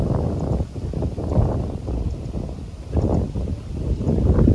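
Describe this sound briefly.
Wind buffeting the microphone.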